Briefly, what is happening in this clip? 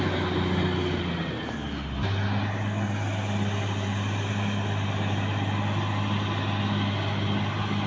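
Caterpillar D6R XL bulldozer's diesel engine running hard and steady.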